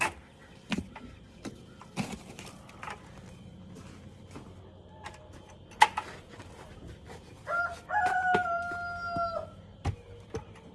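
A rooster crows once past the middle, one long call of about two seconds, among scattered sharp knocks and clatter from plastic buckets and a feeder pan being handled.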